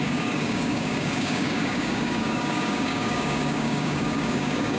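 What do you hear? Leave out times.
Machinery of a running PET bottle flake washing line: a steady mechanical hum with a few faint constant tones over a wash of noise.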